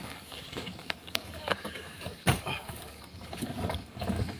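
A few short, sharp knocks and thuds, the loudest about halfway through, over low background noise.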